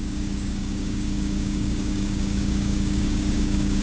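Steady hiss with a low, even hum, slowly growing louder: the background of an open commentary microphone feed with no one speaking.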